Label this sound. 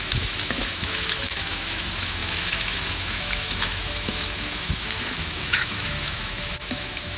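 frying food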